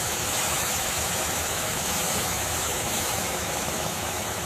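Sugar syrup sizzling and bubbling on gram flour roasted in ghee, the moment after the syrup is poured in, while the mixture is stirred quickly. A steady hiss that slowly dies down.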